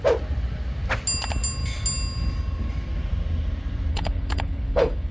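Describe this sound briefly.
Construction-site ambience: a steady low rumble with scattered metal knocks and clanks.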